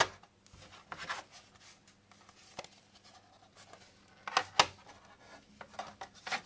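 Film plate holders for a large format camera being handled: scattered light clicks, taps and rubbing as they are picked up, turned over and set down. The loudest is a pair of clicks about halfway through.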